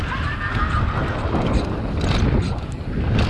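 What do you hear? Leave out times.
Wind buffeting a helmet-mounted GoPro's microphone at speed as a mountain bike races down a dirt dual slalom course, with tyre noise on loose dirt and knocks and rattles from the bike over the bumps.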